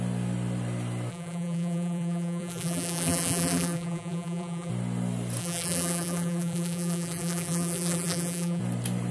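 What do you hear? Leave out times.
Mitsubishi industrial sewing machine.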